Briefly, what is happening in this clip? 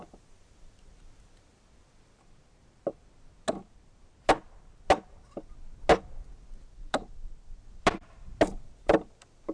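Wood being chopped for a small campfire.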